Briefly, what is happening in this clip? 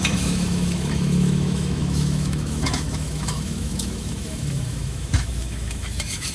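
An egg and a beef patty sizzling on a steel flat-top griddle, while a metal spatula and a slotted scraper click and scrape against the plate as the egg is folded around the patty. A steady low rumble runs underneath.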